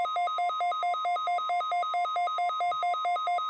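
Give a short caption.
Midland weather alert radio sounding its alarm for a Required Weekly Test.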